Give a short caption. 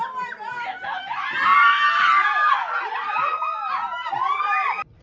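Excited, high-pitched screams and squeals of surprise from several people, in repeated outbursts with laughter and exclamations between.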